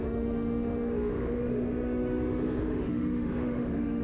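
Sport motorcycle with an aftermarket prototype racing exhaust, running steadily at cruising speed under light throttle as the bike gains a little speed, with road and wind noise. The engine note shifts slightly about three seconds in.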